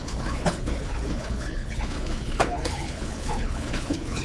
Trader Joe's, Cambridge - Trader Joe's Soundscape
A soundscape recorded using a Sony Digital recorder.